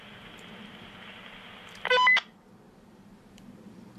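Two-way radio hissing with open-channel static, then a short, loud multi-tone beep about two seconds in. After the beep the static cuts off, the end-of-transmission tone as the far end lets go of the talk button.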